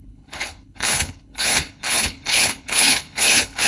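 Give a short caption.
Cordless drill boring into a white plastic pipe.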